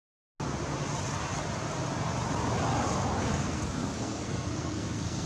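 Steady road traffic noise, a continuous low rumble with hiss, broken by a half-second gap of silence just after the start.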